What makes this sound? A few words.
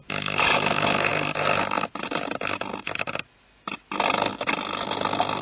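radio static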